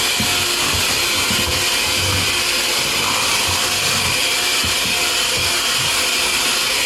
Sound effects > Objects / House appliances
FOODCook-Samsung Galaxy Smartphone Electric Mixer, Mixing Something Liquidy, Mushy on a Pot Nicholas Judy TDC
A mixer mixing something liquidy or mushy (i.e. Mashed Potatoes).
liquidy, mashed-potatoes, mix, mixer, mushy, Phone-recording